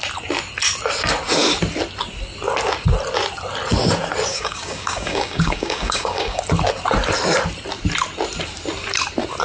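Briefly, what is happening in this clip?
Close-up mouth sounds of a person eating boiled beef off the bone and rice: biting, chewing and wet smacking with many sharp clicks and crunches throughout.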